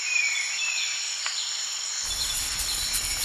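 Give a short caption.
Forest ambience: a steady high chorus of insects.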